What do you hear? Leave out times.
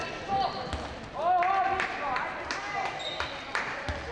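A handball bouncing on a wooden sports-hall floor, with high-pitched shouts and calls from young female players in a large hall.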